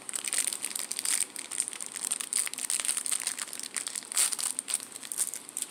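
Plastic snack wrapper crinkling and crackling as it is torn open and handled, a dense run of small crackles with one louder crackle near the end.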